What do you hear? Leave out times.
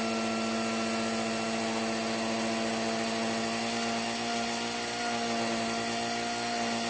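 An electric motor runs steadily at high speed with a constant whine.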